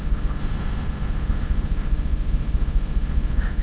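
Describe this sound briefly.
Trabant two-stroke twin-cylinder engine idling steadily, heard from inside the race car's cabin, with faint voices outside.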